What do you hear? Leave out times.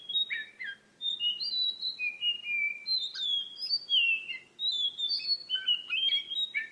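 Blue whistling thrush singing: a long run of varied, clear whistled phrases, the notes sliding up and down, with short pauses between phrases.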